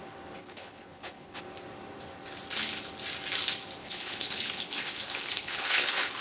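A clear plastic wrapper crinkling as it is pulled off a cloud-shaped squishy toy. The crinkling starts a couple of seconds in and lasts about four seconds, with a few faint handling ticks before it.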